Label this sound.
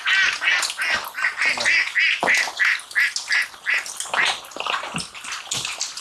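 duck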